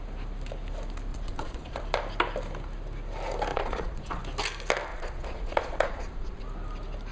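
Cavalier King Charles Spaniel puppies playing on a hardwood floor: a scattered clatter of claws and play toys, including a rolling tube and a small ball, with a few sharper knocks.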